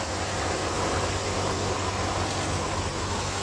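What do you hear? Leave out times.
Van's RV-4 light aircraft's piston engine and propeller droning steadily, heard inside the cockpit with airflow noise, on approach to land.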